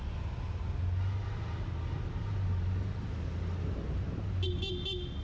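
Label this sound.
traffic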